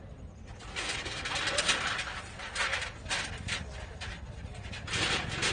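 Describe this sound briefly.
Scattered small clicks and rustles of hands working thin sensor wires and multimeter test-lead clips, over a low steady background hum.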